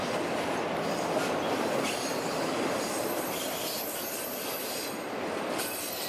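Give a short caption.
Freight train of autorack cars rolling past, the wheels clicking steadily.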